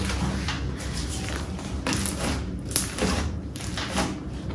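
Slime being worked by hand: pressed flat on a table and stretched into a thin sheet. It makes faint sticky sounds with a few small clicks, one a little louder about three seconds in.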